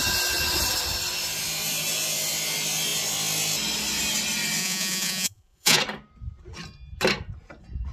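Power tool cutting through gum timber, a steady harsh cutting noise over a motor hum that cuts off suddenly about five and a half seconds in.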